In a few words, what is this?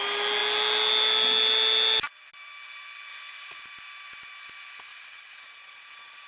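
TIG welder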